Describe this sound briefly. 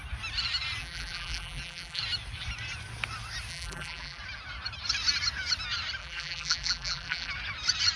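A large flock of greater white-fronted geese calling continuously, many short high yelping honks overlapping into a dense chorus, over a steady low rumble.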